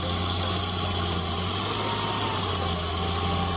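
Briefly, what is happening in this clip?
Large farm tractor's diesel engine running steadily with a low, even drone while pulling an implement across a field.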